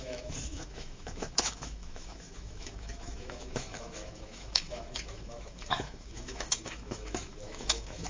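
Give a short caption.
Close-up crunching and chewing of mimi singju, a salad of crushed dry noodles and raw shredded cabbage, eaten by hand. Irregular crisp crunches.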